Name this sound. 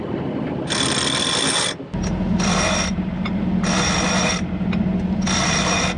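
winch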